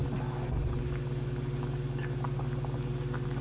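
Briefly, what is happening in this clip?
Soy-sauce braising liquid for quail-egg jangjorim boiling in a pot, bubbling over a steady low hum. Several sharp knocks of a utensil against the pot.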